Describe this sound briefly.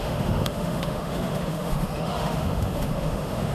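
Gravel bike riding, heard from a handlebar-mounted camera: a low rumble of tyres and wind on paved road.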